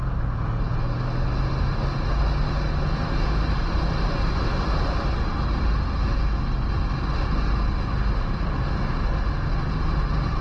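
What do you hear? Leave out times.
Touring motorcycle engine running steadily at road speed, its drone shifting slightly in pitch, under heavy wind rush on the bike-mounted camera's microphone.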